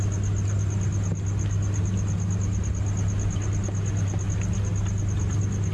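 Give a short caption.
Loud, steady low hum, like an engine or motor running, with a steady high-pitched trill over it.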